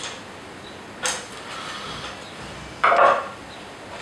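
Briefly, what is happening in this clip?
A few light metallic clicks and taps from a small spanner working the blade-height adjustment in the cutter block of an Elektra Beckum HC260 planer.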